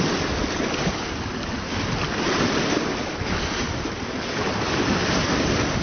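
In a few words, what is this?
wind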